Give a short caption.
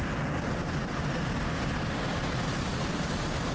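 Steady rushing roar of jet aircraft in flight, a continuous even noise of engines and air with no distinct events.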